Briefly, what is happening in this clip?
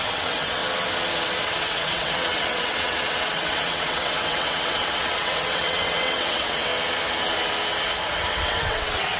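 Sliding compound miter saw motor spinning up to a steady high whine while cutting wooden crown molding.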